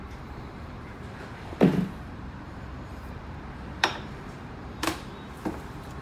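Steel pellet-mould plates handled and set down on a steel bench: four separate metal knocks, a heavier one about one and a half seconds in, then three sharper clicks about three and a half, four and a half and five and a half seconds in.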